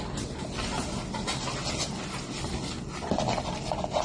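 An animal panting steadily. Near the end, shredded crinkle-paper filler crackles and rustles as a hand digs into a cardboard box.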